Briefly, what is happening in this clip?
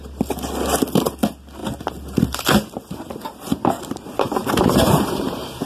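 A cardboard shipping box being handled and opened by hand: scattered knocks and scrapes of cardboard.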